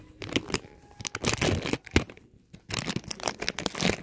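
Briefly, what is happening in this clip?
A small printed toy wrapper being torn open and crinkled by hand, in quick irregular crackles.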